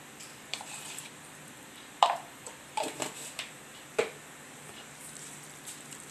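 Cooked mussel meats being handled by hand in a steel plate: a few short knocks and wet squishes, the loudest about two seconds in, with a brief ring from the metal plate.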